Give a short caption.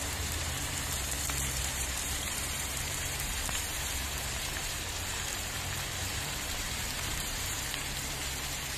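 Liver and red peppers frying in a wide black steel pan (sadj) over a wood fire: a steady sizzling hiss with a few single sharp pops.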